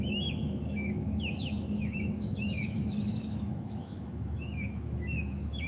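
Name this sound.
bird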